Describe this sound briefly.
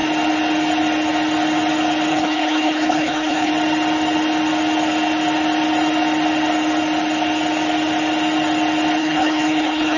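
Electric meat grinder's motor running with a steady, even hum while it grinds tomatoes through the cutting plate.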